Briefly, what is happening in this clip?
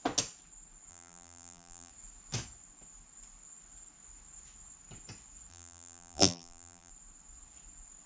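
Casino chips clicking as bets are paid out and stacked on a craps table: about a dozen separate sharp clacks spread irregularly, over a faint steady high-pitched whine.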